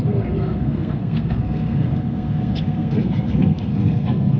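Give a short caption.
A road vehicle driving at a steady speed, heard from inside: a continuous low engine hum and road noise, with scattered clicks and rattles.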